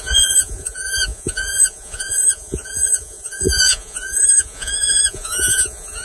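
Small falcon calling over and over, a steady series of short, arched notes about two a second.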